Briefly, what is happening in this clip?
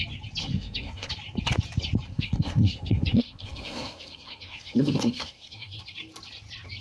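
Cassava leaves and stems being handled and stripped by hand.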